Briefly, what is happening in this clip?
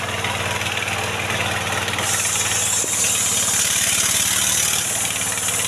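Engine-driven mobile circular sawmill running steadily while its blade rips lengthwise through a mahogany log.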